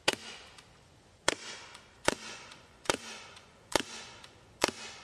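Umarex TR50 .50 caliber CO2 revolver firing six shots in quick succession, just under a second apart. Each is a sharp pop with a short ringing tail.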